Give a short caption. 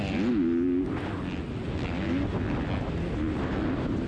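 A 250cc four-stroke motocross bike engine revving hard at race pace, its pitch rising and falling again and again with throttle and gear changes.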